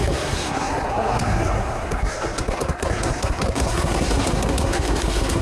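Harley-Davidson Shovelhead V-twin engine running, its exhaust giving a rapid, uneven popping beat that quickens about two and a half seconds in.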